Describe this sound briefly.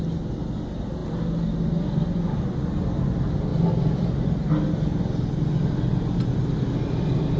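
Three sharp metallic clinks about half-way through, as a tool and the pin bolt of a Honda Shine's front disc brake caliper are handled. A low, steady background rumble of road traffic runs underneath.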